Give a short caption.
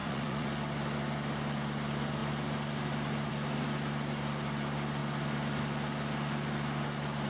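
Inboard engine of a river cruise boat running steadily under way, heard from on board: a constant drone with a strong low hum and an even hiss above it.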